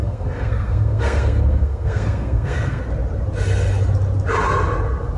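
A man breathing hard, about five breaths roughly a second apart, as he recovers from a round of push-ups and dumbbell clean and presses.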